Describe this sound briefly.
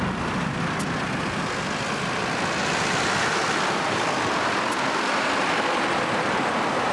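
Boeing 787 Dreamliner's jet engines: a loud, steady rush of airliner engine noise.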